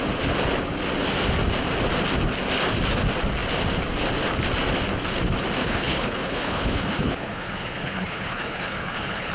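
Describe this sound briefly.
Strong gusting hurricane wind buffeting the microphone with a heavy low rumble.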